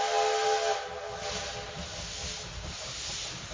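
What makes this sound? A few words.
steam whistle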